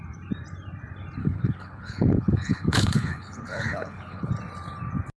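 A crow cawing a few times, the loudest call a little past halfway, over low rumbling wind buffeting on the microphone; the sound cuts off abruptly near the end.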